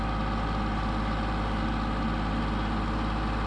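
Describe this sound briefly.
Tractor engine running steadily while it drives a hydraulic front auger boring into the soil.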